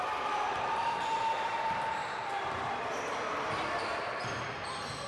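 Live basketball game in a gym: a ball dribbled on the court under a steady din of voices, with short high squeaks starting about four and a half seconds in.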